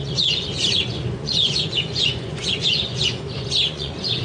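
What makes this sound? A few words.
sparrow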